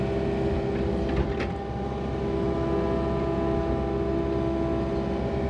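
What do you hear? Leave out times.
Yanmar excavator running under load as its boom and bucket dig, heard from inside the cab.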